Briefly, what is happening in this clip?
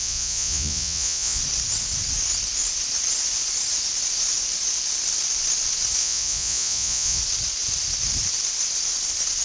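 A steady, high-pitched hiss from the recording with no speech.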